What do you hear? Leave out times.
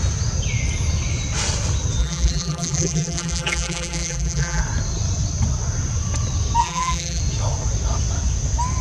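Tropical forest ambience: a steady high-pitched insect drone.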